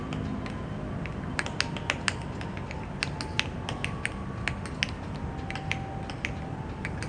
四號公園, Zhonghe Dist., New Taipei City - Exercise tap
Exercise tap, in the Park, Sony ECM-MS907, Sony Hi-MD MZ-RH1
New Taipei City, Taiwan, 16 February 2012